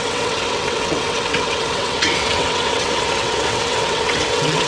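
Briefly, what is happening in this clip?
Boiled mutton pieces sizzling steadily in hot oil with fried onions and spices in a steel pot, stirred with a spatula that clicks against the pot a couple of times. This is the meat being fried (bhuna) before the rice goes in.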